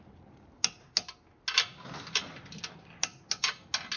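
Click-type torque wrench ratcheting on the Golf R's lower ball-joint nuts as they are torqued to 40 newton metres. It makes a series of sharp, irregular metallic clicks, with a quicker run of about five near the end.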